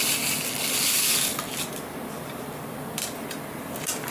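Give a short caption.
Small foil furikake sachets crinkling and rustling in the hand in uneven bursts as the dry seasoning is shaken out onto a bowl of rice, with a few sharp clicks.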